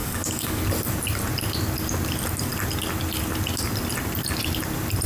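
Maine Coon cat lapping water from a pet water fountain: a quick, irregular run of faint, wet tongue clicks.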